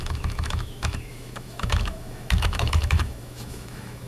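Computer keyboard keys pressed in several quick runs of faint clicks, as text is deleted and retyped, with the last run ending a little after three seconds in.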